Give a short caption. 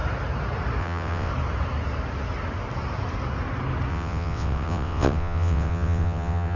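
A steady low rumble of outdoor noise on the microphone.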